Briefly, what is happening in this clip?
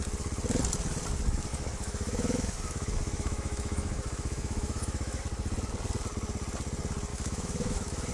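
Trials motorcycle engine running at low revs on a steep descent, with several brief rises in revs, and the tyres crunching over dry leaves and twigs.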